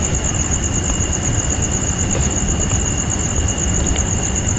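Insects chirping in a continuous, evenly pulsing high trill, with a fainter steady high tone under it and a constant background hiss.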